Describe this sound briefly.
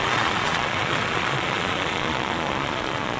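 2002 Corvette Z06's LS6 V8 running at speed, heard from inside the cabin with heavy wind and road noise.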